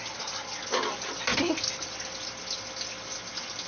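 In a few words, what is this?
water splashing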